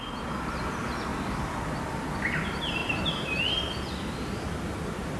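Basketball shoes squeaking on a gym court: a run of short, high squeaks that slide up and down, over a steady hall hum.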